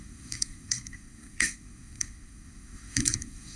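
Disposable gas lighter clicking: a handful of short, sharp clicks spread over a few seconds, the sharpest about a second in, as it is struck to singe off a tatting thread end.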